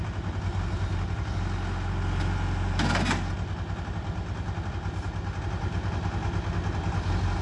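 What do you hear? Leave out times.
Diesel engine of a John Deere backhoe loader running steadily under hydraulic load as its backhoe boom and bucket lever the machine up, with several sharp metallic clanks along the way.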